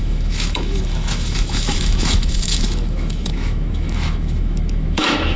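Light rustling and small clicks of gear being handled over a steady low wind rumble on the microphone, then a single sharp gunshot about four and a half seconds in.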